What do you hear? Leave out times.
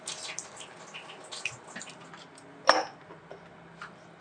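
Raw giant river prawns being handled and trimmed with a knife: a dense run of crackling and clicking from shell, blade, plate and cutting board, thinning to scattered clicks.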